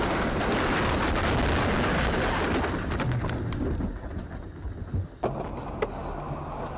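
Crash heard from inside a car with a dashcam: a loud rush of crashing and rattling noise for about three seconds, thinning into scattered knocks and clicks. About five seconds in it changes to a car driving with its engine running steadily, with one sharp click.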